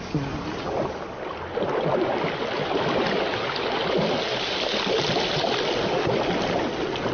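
Water sloshing and gurgling as an anaconda swims through shallow swamp water. From about a second in, the sound turns duller and muffled, as if heard underwater, and grows louder.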